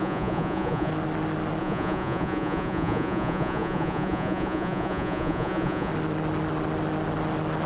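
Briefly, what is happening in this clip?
Gyroplane engine and pusher propeller running steadily in flight, one even drone that holds its pitch throughout.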